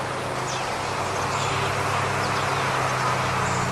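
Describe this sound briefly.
Outdoor ambience: short high-pitched chirps of small birds scattered throughout, over a steady low droning hum and an even background hiss.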